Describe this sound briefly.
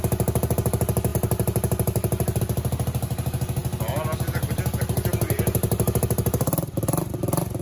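Italika 150cc single-cylinder four-stroke motorcycle engine idling through an aftermarket ED Racing sport muffler with its dB-killer silencer insert still fitted: a loud, steady, even exhaust pulse.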